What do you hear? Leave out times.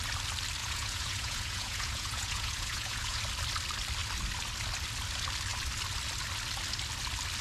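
Small cascade of water pouring onto sand, a steady, unbroken trickling splash.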